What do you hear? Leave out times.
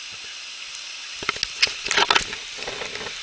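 River water rushing as a steady hiss.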